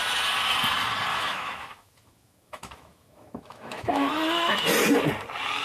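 Small electric motor of a remote-control toy car whirring steadily for about two seconds, then cutting off abruptly. After a silent gap, a voice with sliding pitch comes in during the second half.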